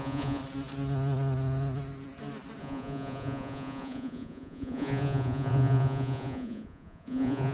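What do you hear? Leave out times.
Bumblebee buzzing in flight close to the microphone: a low hum that wavers and swells as the bee moves about.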